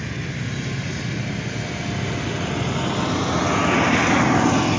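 Radio-controlled helicopter's rotor blades and motor whirring in flight, growing louder about three and a half seconds in.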